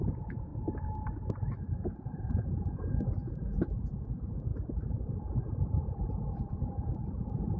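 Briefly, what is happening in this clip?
Cabin noise of an N700-series Shinkansen running: a steady low rumble with a faint steady whine and occasional light clicks.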